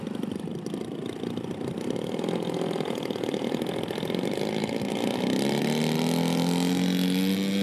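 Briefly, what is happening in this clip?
Extreme Flight Extra 300 LX radio-controlled aerobatic plane taking off and flying.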